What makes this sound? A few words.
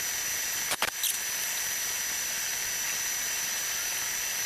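milling machine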